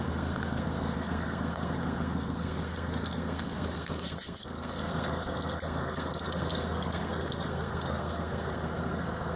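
Over a steady low hum, a coyote caught in a foothold trap pulls against it, and the steel trap and its chain clink sharply a few times, loudest about halfway through.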